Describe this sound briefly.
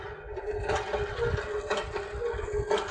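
Metal hand pump worked by an elephant's trunk.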